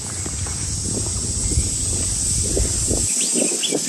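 Outdoor ambience: a steady high insect drone, with wind rumbling on the microphone that drops away about two and a half seconds in, then light footsteps scuffing on rock and a few short bird chirps.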